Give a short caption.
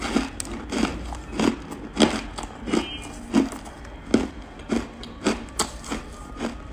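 Frozen buckwheat ice being bitten and chewed: a run of irregular sharp crunches and crackles.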